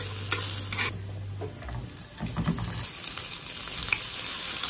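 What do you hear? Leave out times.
Sliced onion sizzling in hot oil in a nonstick frying pan, with metal chopsticks clicking against the pan as they stir.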